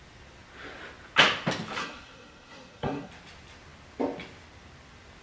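A few short metal clunks as a homemade racing lawnmower chassis is set down onto its wheels and rear shock: the loudest about a second in with a brief rattle after it, then two smaller knocks over the next three seconds.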